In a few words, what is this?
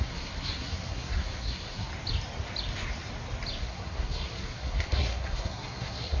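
bird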